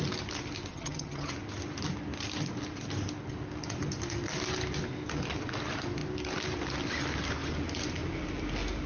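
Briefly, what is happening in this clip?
Plastic packaging crinkling and rustling in irregular bursts as a fabric sling bag is pulled out and handled.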